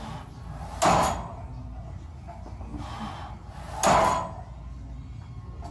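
Sounds of a bench press on a Smith machine: two loud, sharp bursts about three seconds apart, each with a fainter sound just under a second before it.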